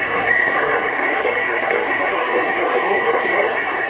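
Slow-scan television (SSTV) image signal from the International Space Station, in PD120 mode, received on 2 m FM and heard through the ICOM IC-746PRO transceiver's speaker. It is a steady high-pitched pattern of image tones, broken by a short lower sync blip about twice a second, over a hiss of static. The hiss comes from a signal that is still weak but getting better.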